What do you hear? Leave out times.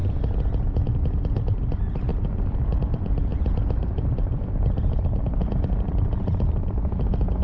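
Steady road-vehicle noise, a continuous low rumble.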